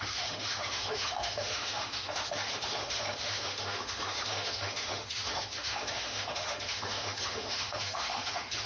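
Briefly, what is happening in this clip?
Tap water running in a thin steady stream into a sink, with small irregular splashes.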